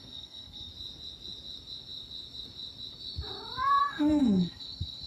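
A domestic cat's single long meow about three and a half seconds in, rising and then falling in pitch.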